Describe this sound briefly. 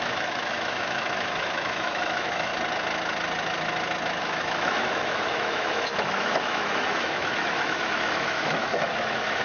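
JCB 3CX backhoe loader's diesel engine running steadily while its hydraulics are worked, with a few short knocks.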